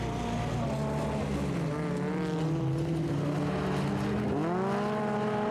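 Folkrace cars' engines revving hard on a gravel track. The pitch climbs and drops again and again through gear changes, with a steep rise about four seconds in, over the crunch of tyres on gravel.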